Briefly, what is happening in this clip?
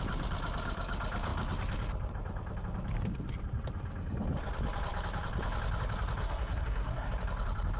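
Fishing boat's engine running steadily.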